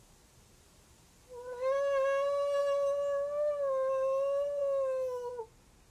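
Imitation wolf howl: one long call lasting about four seconds, starting about a second in. Its pitch holds nearly level and dips as it ends. A steady hiss of background noise runs underneath.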